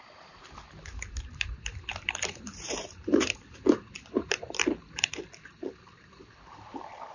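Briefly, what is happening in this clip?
A person chewing salted peanuts close to the microphone.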